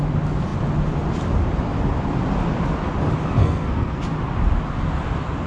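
Steady rumble of road traffic crossing the bridge deck overhead, with a few brief louder swells.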